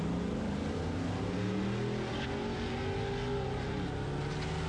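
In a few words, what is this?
race car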